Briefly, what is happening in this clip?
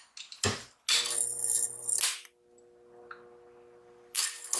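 A few scattered metal clicks and taps.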